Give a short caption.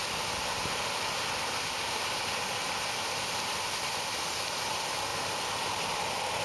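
John Deere combine harvester with a Fantini 12-row sunflower header running while harvesting sunflowers: a steady, even rushing noise of engine and machinery.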